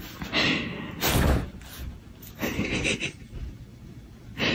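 A person breathing softly: four faint breaths about a second apart.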